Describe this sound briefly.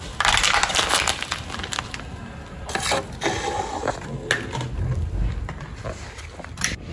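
A car tyre rolls over cream-filled pastries in a clear plastic tray.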